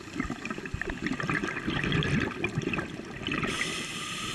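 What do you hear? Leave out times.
Scuba diver breathing through a regulator underwater.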